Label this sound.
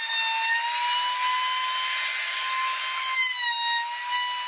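trim router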